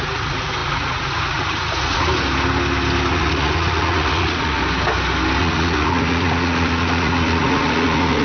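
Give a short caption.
JCB 3DX backhoe loader's diesel engine running steadily while the machine works.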